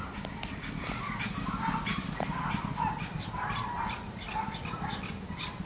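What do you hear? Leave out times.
Low, steady rumble of a distant Delta IV rocket launch under a steady high cicada drone. Dogs and birds call over it.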